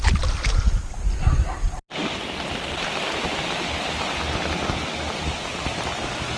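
A low rumble with a few knocks for about two seconds. Then, after an abrupt cut, a steady even hiss of rain falling on a river's surface.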